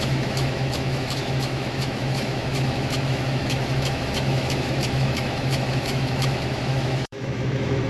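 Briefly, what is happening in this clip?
Hand trigger sprayer squirting leak-detector soap onto a thermostatic expansion valve's flare fittings to pinpoint a slow refrigerant leak.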